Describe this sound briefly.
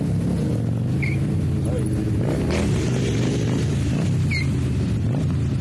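A column of motorcycles riding past together, their engines running in a loud, steady drone.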